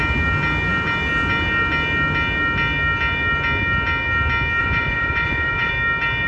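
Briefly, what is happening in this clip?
Railroad grade-crossing bell ringing with rapid, even strokes, over the low rumble of a passenger train moving away.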